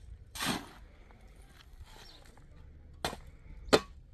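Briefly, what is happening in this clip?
A steel shovel scraping into stony dry earth and tipping loads of dirt and gravel into a metal wheelbarrow: five sharp scrapes and clanks at uneven intervals.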